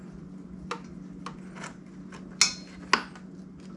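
Screwdriver and plastic screw rivet on a motorcycle fairing: a few light clicks, then two sharp clacks about two and a half and three seconds in, as the screwdriver is set into the rivet to remove it. A steady low hum runs underneath.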